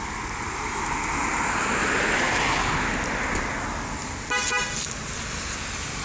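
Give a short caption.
Road traffic passing.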